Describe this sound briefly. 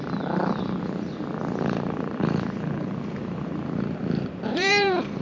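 Domestic cat purring steadily.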